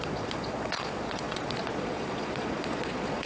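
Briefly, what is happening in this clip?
Wood campfire crackling, with irregular sharp pops and snaps.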